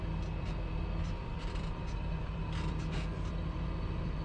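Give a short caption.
Tractor engine running steadily under load, heard from inside the cab, driving a trailed disc mower-conditioner through third-cut hay. An even hum, with a few faint ticks.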